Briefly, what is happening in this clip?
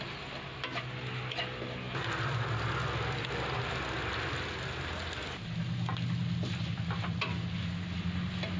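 Kwetiau (flat rice noodles) sizzling as they are stir-fried in a nonstick wok. Occasional sharp clicks come from the wooden spatula knocking and scraping against the pan, and a low steady hum runs underneath.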